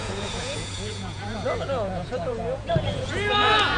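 Voices of players and people at the pitch side calling out, at a distance, during a rugby match, with a sharp knock about three seconds in. A louder shout follows just after the knock.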